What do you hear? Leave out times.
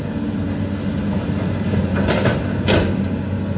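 CAT 320D L long-reach excavator's diesel engine running steadily, with a few short sharp knocks scattered through.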